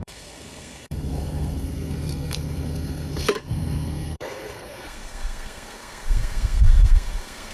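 Narrowboat's diesel engine running steadily at low revs, with a sharp click about three seconds in. After a cut, loud low rumbles about six and a half seconds in and a short rush of noise near the end.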